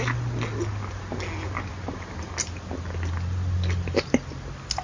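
Person drinking from an aluminium soft-drink can, with small mouth and swallowing clicks. A low steady hum runs beneath and stops about four seconds in.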